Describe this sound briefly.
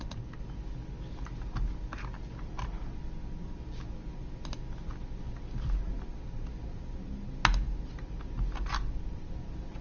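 Scattered, irregular clicks from a computer mouse and keyboard while navigating a web page, over a faint steady hum.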